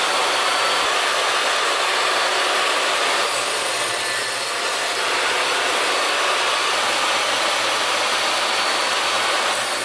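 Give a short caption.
Table saw running and cutting thin wooden boards.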